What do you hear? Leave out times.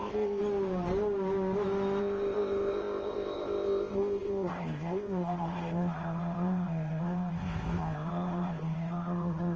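Renault Clio Cup X85 race car's 2.0-litre four-cylinder engine heard from inside the cabin at racing speed, the revs dipping and wavering through corners.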